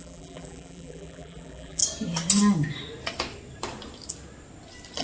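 Light, scattered clicks and scrapes of metal utensils against a plastic container as a block of set coconut-milk gelatin is scraped into shreds. A brief murmur of a voice comes about one and a half seconds in.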